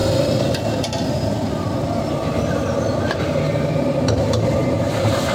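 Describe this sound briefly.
Open gas burners under cooking pans giving a steady rush of flame noise, with pans simmering and a few sharp metal clinks of ladle and tongs against the pans.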